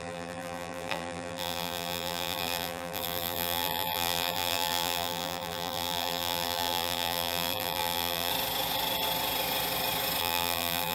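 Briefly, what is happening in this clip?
Roughing gouge cutting a cocobolo pen blank spinning on a Jet 1221VS wood lathe.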